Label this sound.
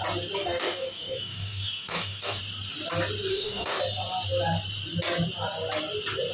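spatula and pan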